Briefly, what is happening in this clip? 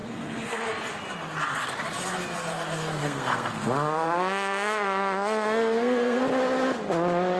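Rally car engines, a Škoda Fabia and a Peugeot 208, revving hard up through the gears and dropping off as the cars lift and brake for corners, with tyre noise from sliding on the loose surface. The sound jumps abruptly several times between passes.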